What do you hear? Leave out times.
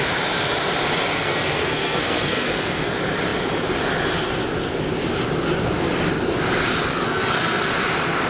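Boeing 737's twin turbofan engines running at taxi power as the jet rolls along the apron: a steady jet noise with a thin high whine.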